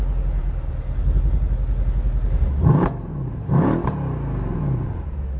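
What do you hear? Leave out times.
Mercedes-AMG E63 AMG S twin-turbo V8 engine and exhaust.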